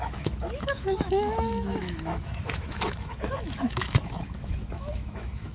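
Dogs meeting, with a brief whine-like call wavering in pitch about a second in, then a few sharp clicks.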